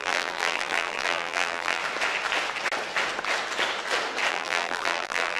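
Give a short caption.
Audience applauding a curtain call: a large hall full of people clapping, steady and sustained.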